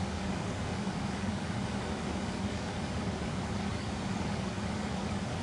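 Blower fan of an old Intertherm four-element mobile home electric furnace running steadily with a low hum, the furnace heating on its first two elements.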